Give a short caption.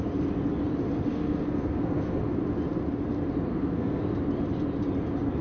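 Steady cabin noise of an Airbus A320-232 in flight, heard from a window seat over the wing: rushing airflow over the fuselage and the drone of its IAE V2500 engines. A steady low hum and a faint high whine run through it.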